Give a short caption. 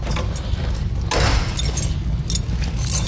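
A set of car keys jangling.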